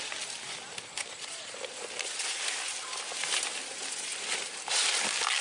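Dry maize husks and leaves crackling and tearing as an ear of corn is picked and husked by hand, with several sharp snaps. The crackling grows denser and louder about four and a half seconds in.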